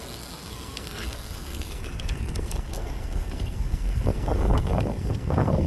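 Riding a bicycle: low rumble of tyres and wind buffeting the microphone, with a few light clicks and rattles. The wind noise grows louder about halfway through.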